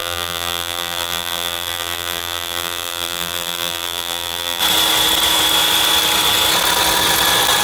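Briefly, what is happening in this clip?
The electric drum motor and gearbox of a Huina remote-control concrete mixer truck, running with a steady high-pitched whine and gear chatter as the drum turns to discharge concrete down the chute.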